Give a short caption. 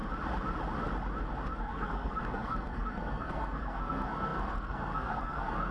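Emergency vehicle siren sounding a fast yelp over the rumble of engine and road noise.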